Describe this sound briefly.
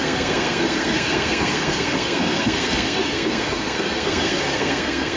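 Freight train of tank cars rolling past close by.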